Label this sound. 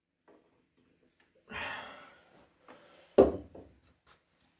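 mallet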